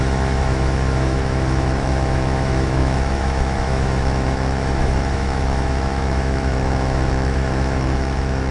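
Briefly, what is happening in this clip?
Great Planes Slow Poke RC model airplane's engine running steadily at a constant throttle, heard close up from a camera carried on the plane.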